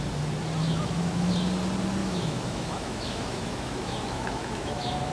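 A bird calling over and over, a short high falling chirp repeated a little under once a second, over a low steady hum that swells in the first half.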